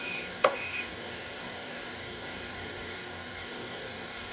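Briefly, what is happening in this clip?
Steady electrical hum and hiss of an old home-video recording, with faint high tones switching on and off.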